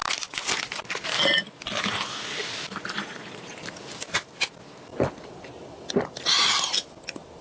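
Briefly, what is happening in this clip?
Handling noises of bottles, jars and packaging: a run of sharp clicks and knocks.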